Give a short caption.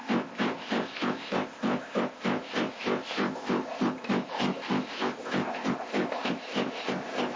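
LMS Jubilee class steam locomotive 5690 Leander, a three-cylinder 4-6-0, chuffing with a train.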